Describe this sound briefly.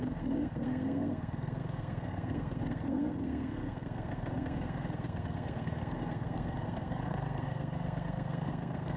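Motorcycle engine running steadily while riding, its note swelling briefly now and then.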